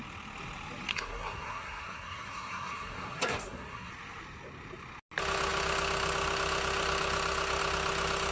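Case 580 Super M backhoe loader's diesel engine running as the machine drives, heard from a distance. About halfway through there is a brief dropout, then the engine is heard up close idling steadily and louder, with an even hum.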